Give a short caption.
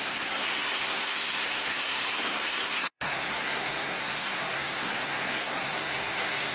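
Small waterfall pouring over rock ledges into a shallow pool: a steady rush of falling water.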